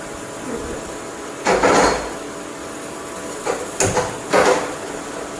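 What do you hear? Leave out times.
Metal cooking pot clattering on a gas stove as it is set down and handled.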